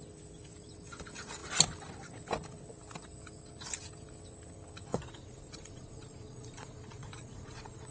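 A few light clicks and knocks of plastic parts as the Epson L360 printer's printhead carriage and cables are handled during a belt-drive replacement, the loudest about one and a half seconds in, over a steady faint background hiss.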